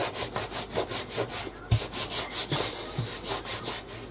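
Fingers rolling a thin strand of black polymer clay back and forth on a plastic cutting mat: a faint, even rubbing, about five strokes a second, with a soft knock or two as the hand touches down.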